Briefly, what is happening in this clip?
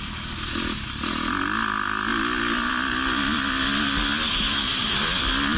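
KTM SXF 250's single-cylinder four-stroke motocross engine under riding load, revving up and down with the throttle as the bike is ridden over a dirt track, heard close up from the bike. The pitch rises and falls repeatedly.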